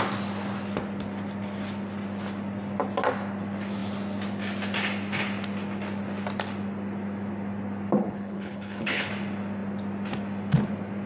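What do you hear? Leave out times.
Objects handled on a wooden table: a few sharp knocks and clicks with some soft rubbing and shuffling as glasses and a tablet in its keyboard case are picked up, set down and opened. A steady low hum lies under it.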